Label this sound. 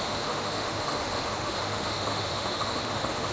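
cricket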